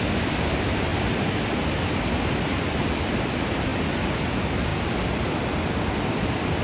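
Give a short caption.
Steady rush of a waterfall and the white-water river below it.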